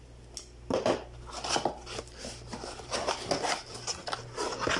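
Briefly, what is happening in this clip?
Stainless steel spoons and forks on their cardboard display card being handled: scattered light clicks and taps.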